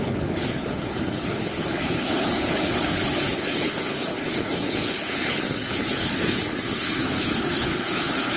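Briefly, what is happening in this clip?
A Saudia Boeing 777-300ER's GE90 jet engines on its landing roll: a steady roar of engine and air noise that grows louder and brighter as the airliner rolls down the runway toward the microphone.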